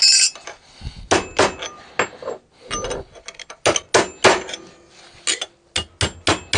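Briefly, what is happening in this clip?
Small hammer striking the metal finger plates of a homemade clawed glove, a series of sharp metallic taps.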